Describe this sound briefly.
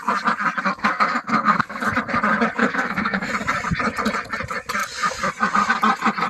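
A flock of domestic ducks, mostly Indian Runners, quacking continuously while feeding, their bills dabbling in pans of wet feed with a steady stream of rapid clicks and slurps.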